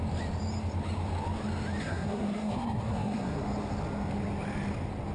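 A steady low hum, with a few faint whines rising and falling now and then from the electric motors of 1/8-scale RC buggies racing on the track.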